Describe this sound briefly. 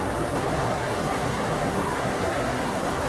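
Steady rush of moving river water, an even noise with no breaks or changes in level.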